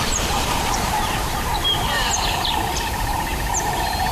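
Bushland ambience: short, high bird chirps scattered throughout over a steady insect hum, with a fast, even insect trill starting a little after halfway.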